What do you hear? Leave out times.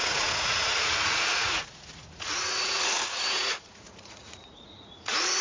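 Black & Decker Alligator cordless lopper's electric chain saw running as it cuts through dead branches.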